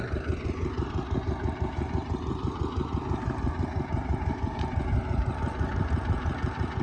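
An 8 hp single-cylinder diesel engine driving an irrigation water pump, running steadily with a rapid, even low thudding of its firing strokes.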